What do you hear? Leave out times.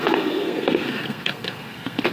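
Skateboard on concrete: wheels rolling, with a run of sharp clacks and slaps of the board and rider hitting the concrete as the skater falls.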